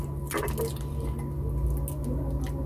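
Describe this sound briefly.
Close-up eating sounds: wet mouth smacks, finger licking and chewing as fried tilapia and rice are eaten by hand.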